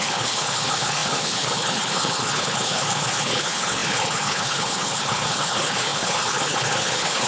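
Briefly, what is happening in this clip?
Small engine of a walk-behind rice reaper running steadily under load as the machine cuts standing rice.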